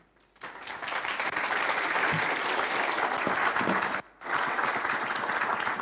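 Audience applauding, starting about half a second in, with many hands clapping together; the applause cuts out briefly about two thirds of the way through and then resumes.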